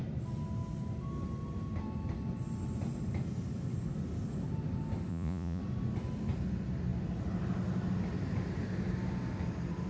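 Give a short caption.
Long-distance passenger train of stainless-steel coaches running past on the rails: a steady loud rumble of wheels on rail.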